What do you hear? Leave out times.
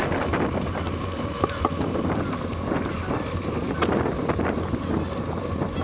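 Wind rushing over the microphone of a bicycle in motion, with a steady low rumble from the ride and a few light clicks and rattles scattered through.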